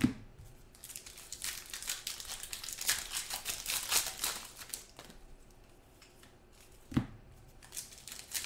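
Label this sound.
card pack wrapper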